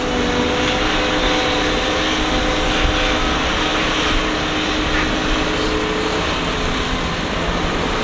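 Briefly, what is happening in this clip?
Doosan DX225LC excavator's diesel engine and hydraulics working steadily under load, the engine note stepping up and down in pitch as it digs and swings. Three sharp knocks stand out.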